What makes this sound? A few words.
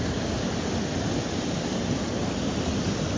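stream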